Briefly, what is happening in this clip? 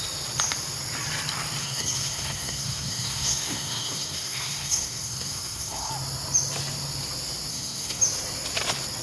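Steady high buzzing of an insect chorus.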